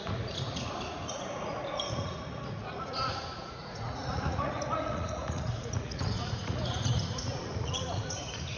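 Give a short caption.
Sounds of a basketball game in a large hall: a ball bouncing on the court as sharp thuds, and players calling out, all with the hall's echo.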